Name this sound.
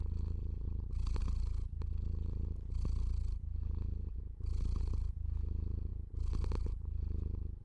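cat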